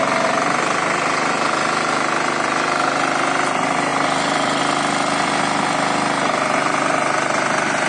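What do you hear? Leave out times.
Kirloskar power weeder's 8 hp diesel engine running steadily under load while its rotary tines churn through soil.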